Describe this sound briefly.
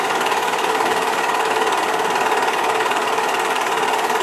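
8 mm film projector running: a steady mechanical whir with a constant hum that does not change in level or pitch.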